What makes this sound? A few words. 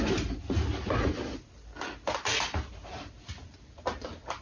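handling noise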